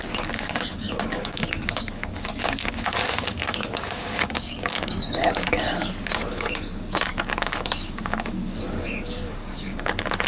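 A Pokémon booster pack and its cards handled close to the microphone: the wrapper crinkles and the cards give a dense, irregular run of sharp clicks and taps.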